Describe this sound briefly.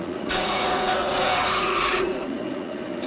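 Ridgid stationary woodworking power tool switched on.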